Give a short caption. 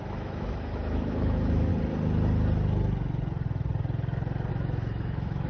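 A road vehicle's engine running with a continuous low rumble that grows louder and softer in turns.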